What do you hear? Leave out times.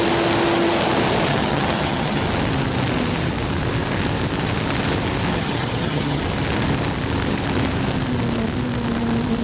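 Race car engine at speed on the track.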